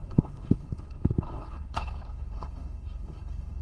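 Iron crowbars knocking and prying against a large fire-cracked boulder: a few irregular, sharp knocks of metal on stone. Heating with a fire has made the stone crack, so it breaks apart easily under the bars.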